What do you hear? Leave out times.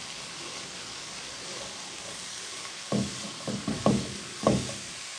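Chopped mushrooms, red pepper and grated vegetables sizzling softly in a non-stick pan.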